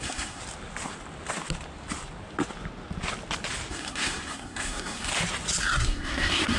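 Footsteps of a person walking on an asphalt path strewn with fallen leaves, a steady run of light steps with a couple of sharper ones about one and a half and two and a half seconds in.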